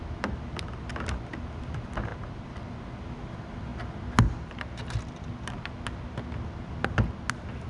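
Irregular close-up clicks, taps and rubbing from nitrile-gloved hands handling a small action camera and its mount, with the sharpest knock about halfway through. A steady low hum runs underneath.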